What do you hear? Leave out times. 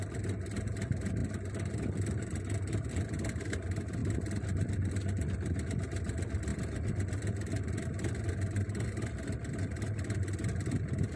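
Small boat's outboard motor running steadily at low trolling speed, an even, unchanging hum.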